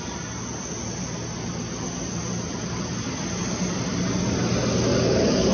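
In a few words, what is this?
engine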